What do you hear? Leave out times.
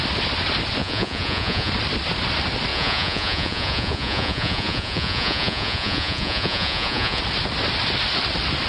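Strong wind buffeting the microphone over a steady rush of water and spray, with no voices.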